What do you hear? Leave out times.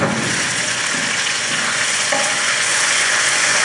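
Onion with ginger-garlic and green chilli paste sizzling in oil in a metal frying pan as a slotted spatula stirs it.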